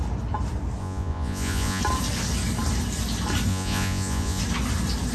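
A kitchen tap is turned on about one and a half seconds in and runs steadily. Over it come small clicks of a dog licking and chewing at food on a plate.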